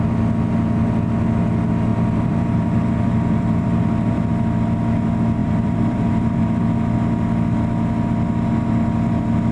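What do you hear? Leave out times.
Europa light aircraft's piston engine and propeller droning steadily in flight, heard inside the cockpit, holding one constant pitch throughout.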